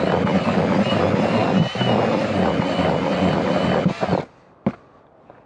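Cordless drill with a mixing paddle churning dry fishing groundbait in a plastic bucket, running steadily with a motor whine over a gritty rustle, then stopping abruptly a little over three and a half seconds in. A single sharp click follows about a second later.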